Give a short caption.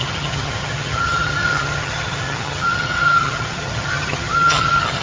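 A bird calling repeatedly.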